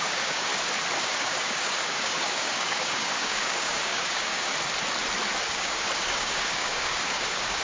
West Dart River, Wistman's Wood
Recorded in 2012, this is the sound of water flowing along the West Dart River, just west of Wistman's Wood in Devon. Mostly the sound of water but also insects. Recorded on a Zoom H2n